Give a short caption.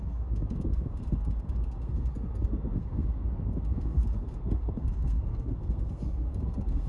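Steady low rumble of a Jeep Wrangler driving at town speed, heard from inside the cabin.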